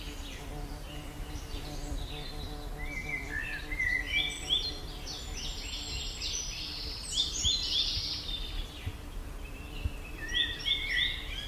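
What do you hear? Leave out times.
Repeated bursts of high chirping over a steady low hum.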